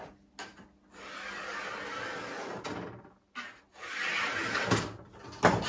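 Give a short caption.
Sheet metal being handled on a workbench: two long scraping, rubbing strokes.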